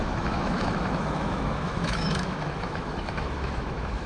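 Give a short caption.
Rolling noise of a bicycle ridden over asphalt and paving.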